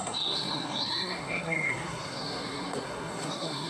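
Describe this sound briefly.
Small birds chirping and whistling in short phrases.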